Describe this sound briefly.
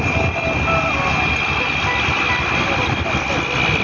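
Engine and road noise of a moving bus, heard from inside the bus, with a voice sounding over it.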